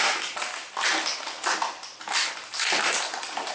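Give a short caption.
Crinkly plastic snack packets rustling and crackling in quick, irregular crackles as they are handled and opened.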